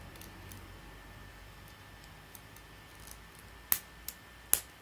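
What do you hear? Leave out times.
Plastic K'nex pieces clicking as connectors and rods are snapped together by hand.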